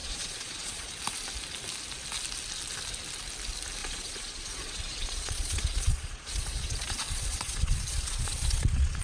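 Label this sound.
frying steak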